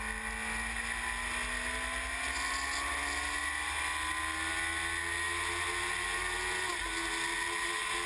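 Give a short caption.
Sylva Phoenix sports racer's engine running hard on track, heard from the cockpit.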